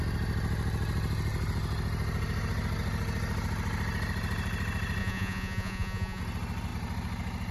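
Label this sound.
motorcycle engine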